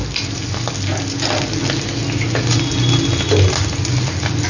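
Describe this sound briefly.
Small chapila fish (Indian river shad) frying in oil in a kadai: a steady sizzle, with a flat spatula repeatedly scraping and knocking against the pan as the fish are turned.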